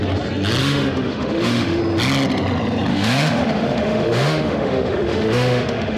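Car engine revved hard again and again through a loud exhaust, each rev climbing in pitch and dropping back, several in quick succession.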